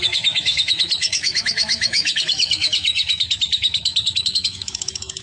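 Caged lovebird's rapid chattering trill, about ten notes a second, running unbroken, then dropping in level and turning higher about four and a half seconds in.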